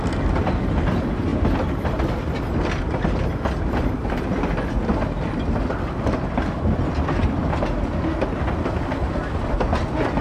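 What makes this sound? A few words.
steam train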